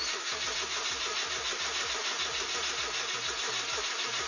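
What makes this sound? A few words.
car engine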